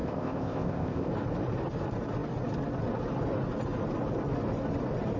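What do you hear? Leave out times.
Tractor engine running steadily while towing a loaded manure spreader across a field, with a constant engine hum.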